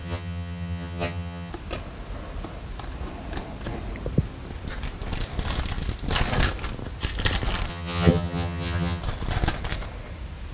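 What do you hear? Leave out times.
A few soft ticks of trading cards being handled.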